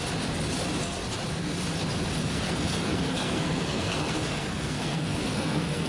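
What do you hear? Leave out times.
Freight cars of a passing freight train rolling by: a steady rumble of steel wheels on the rails.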